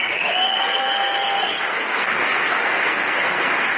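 Audience applause, steady throughout. A long high whistle and a held cheer ride over it in the first couple of seconds.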